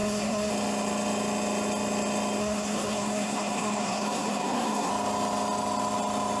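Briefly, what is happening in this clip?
Alfa Laval disc stack centrifuge running steadily at speed while clarifying contaminated diesel fuel: an even, unchanging hum with a whine above it.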